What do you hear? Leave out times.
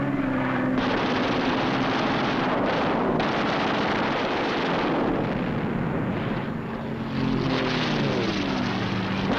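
Piston-engined fighter aircraft running on a film soundtrack.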